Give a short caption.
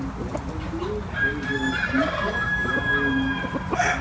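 Chickens clucking low and repeatedly throughout.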